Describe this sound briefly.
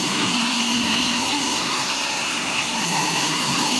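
G-Tech AirRAM Mk2 22-volt, 100-watt cordless upright vacuum cleaner switched on.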